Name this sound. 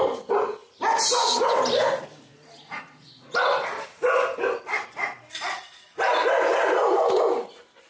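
dog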